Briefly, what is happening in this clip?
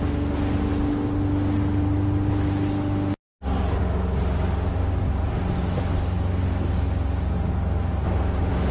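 Motorboat engine running steadily at speed, with water rushing and splashing along the hull.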